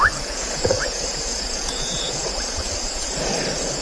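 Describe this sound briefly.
Night chorus of crickets and other insects: a steady, high-pitched pulsing trill, with a few short faint chirps and clicks scattered through it and a low steady hum underneath.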